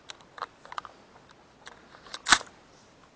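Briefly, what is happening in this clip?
Footsteps and rustling through tall dry grass, with short clicks and knocks from gear and shotgun handling.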